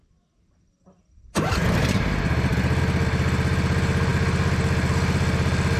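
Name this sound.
lawn mower engine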